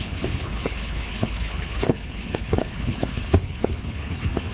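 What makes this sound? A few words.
fireworks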